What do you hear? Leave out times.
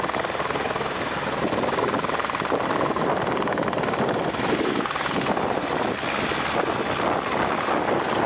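Eurocopter AS-555 Fennec twin-turbine helicopter hovering low during takeoff. Its rotor beats steadily under a thin, high turbine whine.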